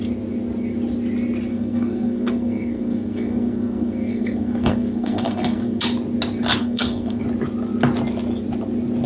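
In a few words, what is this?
crab shell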